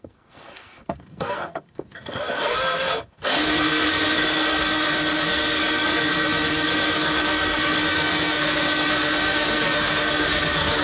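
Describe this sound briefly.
Cordless drill with a small bit boring a pilot hole up through a wooden cabinet and the cargo van's roof. It gives a few short bursts.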